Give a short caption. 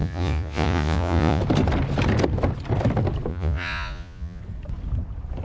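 A lingcod being hauled aboard a kayak, with quick knocks and thuds of the fish and gear against the hull over wind rumble on the microphone.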